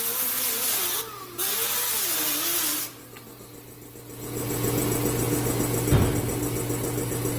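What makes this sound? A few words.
welder and grinder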